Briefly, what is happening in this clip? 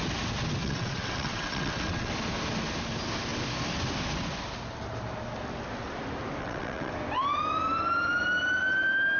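Fire truck responding through traffic.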